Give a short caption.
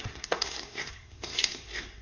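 Floam slime (glitter slime packed with foam beads) being squeezed and kneaded by hand.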